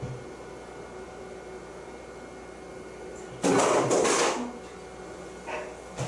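A short, loud clatter lasting about a second, a little before the middle, with a few soft knocks before and after it, over a steady low room hum.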